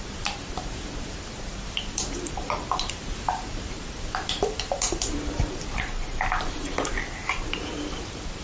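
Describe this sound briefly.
Small pump bottle with a plastic cap handled and turned close to the microphone: irregular soft clicks and taps.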